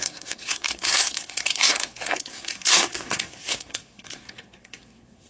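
Wrapper of a 2023 Panini Score Football card pack being torn open and crinkled by hand: a run of crackles over about four seconds, loudest about a second and two and a half seconds in, dying away near the end.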